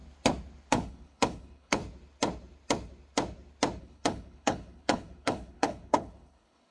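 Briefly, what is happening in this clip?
A hand tool striking wood.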